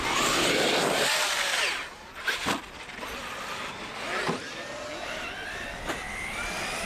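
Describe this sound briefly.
Large electric RC cars driving on a dirt track: the high motor whine rises and falls in pitch as they accelerate and slow, over tyre and dirt noise, with a few sharp knocks.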